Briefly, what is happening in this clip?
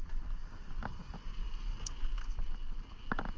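Bicycle ride on a paved trail: a steady low rumble of wind on the microphone and tyres rolling.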